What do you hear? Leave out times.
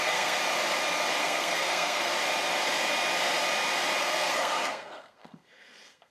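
Handheld hair dryer blowing on freshly airbrushed paint to dry it.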